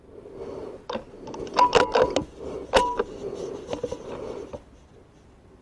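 A quick run of sharp metallic clicks and clacks, the loudest single click about two and a half seconds in, with handling rustle around them: the Logun S16 PCP air rifle being handled and cocked for the next slug.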